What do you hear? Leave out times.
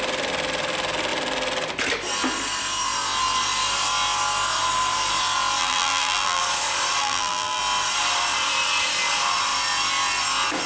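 Hightex MLK500-2516 automatic pattern sewing machine stitching polyester webbing for a fall-arrest harness. A few sharp clicks come first.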